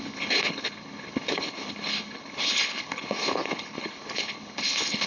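Cardboard and paper being handled: scattered light taps and short rustles as a cardboard cutout is slid over a printed sheet, the sharpest tap about half a second in.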